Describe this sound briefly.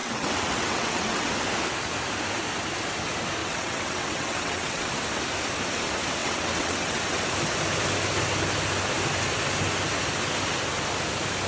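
Small waterfall cascading over boulders: a steady, loud rush of water that jumps abruptly up or down in level a few times.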